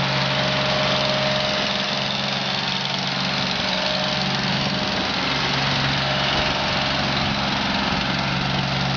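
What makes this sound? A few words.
truck engine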